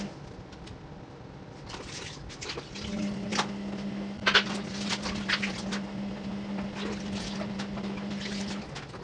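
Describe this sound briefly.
Water sloshing and splashing in a plastic tub as hands wash dates, with drips and sharp little splashes as handfuls are lifted.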